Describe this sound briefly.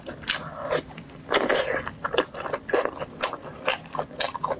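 Close-up eating sounds: biting and chewing sauce-glazed grilled food pulled off bamboo skewers. Many quick wet mouth clicks and smacks run through it, with brief softer chewing patches in between.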